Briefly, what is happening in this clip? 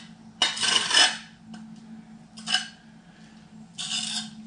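A trowel scraping and scooping premixed tile adhesive: a series of short, irregular scrapes and rubs.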